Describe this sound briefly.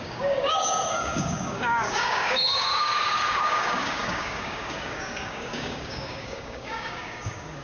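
Volleyball rally in a gymnasium: several sharp hits and bounces of the ball with players calling out.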